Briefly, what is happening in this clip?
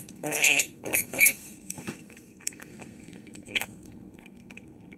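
Three-day-old mini piglet lapping and slurping milk from a saucer: irregular wet smacks and clicks.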